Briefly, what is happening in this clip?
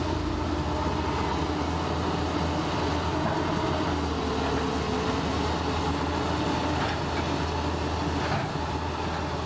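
Heavy tracked earthmoving machinery running: excavator and bulldozer diesel engines at a steady working drone, with a few sharp clanks of metal tracks and buckets scattered through.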